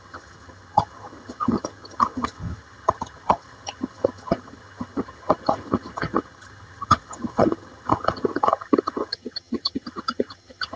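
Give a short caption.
Close-up crunching and chewing of dry white chalky blocks, bitten off and ground between the teeth in dense, irregular crisp crunches with short pauses.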